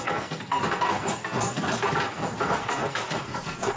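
Several wooden hand looms clacking and knocking irregularly as weavers beat and shift them, many overlapping strokes.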